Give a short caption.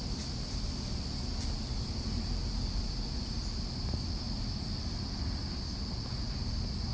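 Steady high-pitched chorus of insects, with a few short light clicks and rustles scattered over it.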